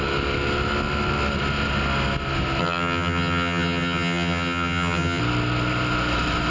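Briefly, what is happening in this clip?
Motorcycle engine heard on board at riding speed, its pitch falling and climbing again and again as the rider throttles and shifts through a run of bends. There is a steady rush of wind over it.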